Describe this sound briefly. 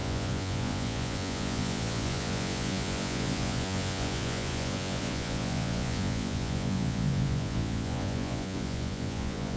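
Steady rush of falling water from an artificial rockwork waterfall.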